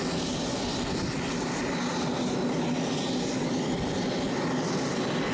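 Air Tractor AT-802F Fire Boss's Pratt & Whitney PT6A turboprop running at taxi power: a steady propeller drone with a broad turbine hiss above it.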